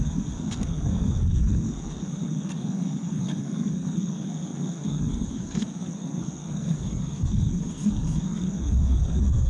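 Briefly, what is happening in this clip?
Steady high chirring of insects, with occasional knocks and clicks from the metal parts of a patio heater being handled and fitted together.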